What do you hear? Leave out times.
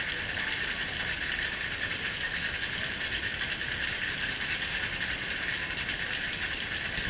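Ice rattling inside a metal cocktail shaker being shaken hard, a fast steady rattle that does not break, as the drink is chilled, mixed and aerated.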